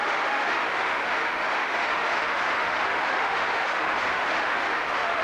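Large indoor audience applauding steadily, a dense wash of many hands clapping at an even level.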